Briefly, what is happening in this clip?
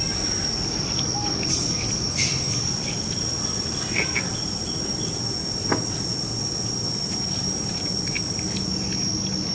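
A steady, high-pitched insect drone, one unbroken tone, with a few sharp clicks or taps scattered through it.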